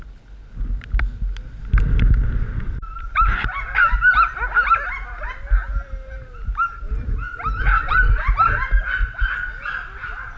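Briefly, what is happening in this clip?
Sled dogs whining.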